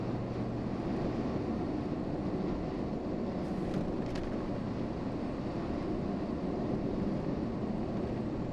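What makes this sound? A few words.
car interior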